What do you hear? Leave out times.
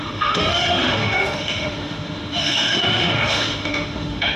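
A slotted metal spoon scraping and clinking against the sides and bottom of a metal cooking pot while stirring chicken.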